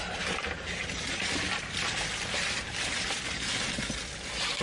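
Paper takeout bag and quilted jacket rustling and crackling irregularly as they are handled and shifted, over a low steady hum inside a car.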